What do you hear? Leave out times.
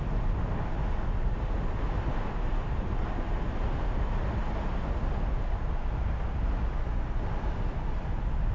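Steady wind and road noise from a moving vehicle at highway speed: an even rushing that is heaviest in the low end.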